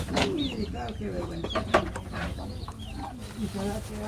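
Chickens clucking: a scatter of short calls.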